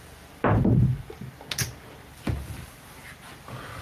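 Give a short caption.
Handling noise at a craps table: a few separate knocks and thumps as the dealer's stick and chips are moved on the table.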